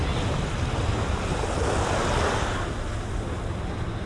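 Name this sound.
ocean waves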